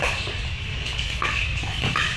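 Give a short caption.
Pickleball paddles striking a plastic ball in a doubles rally.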